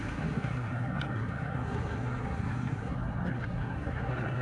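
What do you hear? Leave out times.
Boat engine heard underwater.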